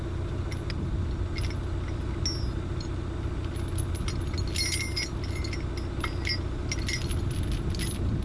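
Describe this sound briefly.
Excavator diesel engine idling steadily, with a steel tow chain clinking and rattling as it is handled and dragged.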